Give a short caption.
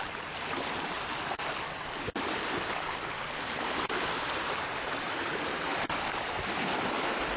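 Small waves washing over a gravel beach.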